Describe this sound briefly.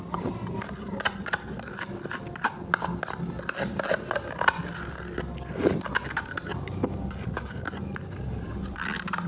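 Metal spoon scraping and clicking inside a plastic yogurt cup: faint, irregular clicks and short scrapes.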